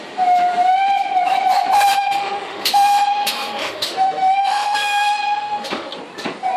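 GWR Hall class 4-6-0 steam locomotive's whistle sounding in four blasts of varying length, the first rising slightly in pitch as it opens. Sharp hisses of steam come between the blasts.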